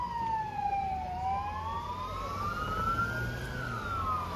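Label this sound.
police siren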